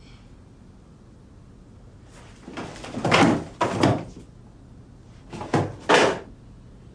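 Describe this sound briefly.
Heavy thuds and rattling on a hotel room door, coming in two groups.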